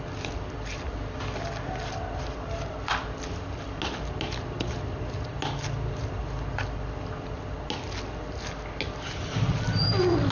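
Metal spoon stirring and mashing crumbly banana carp bait in a plastic bowl, with scattered sharp clicks as the spoon knocks against the bowl. Near the end a low hum grows louder and a couple of short falling tones are heard.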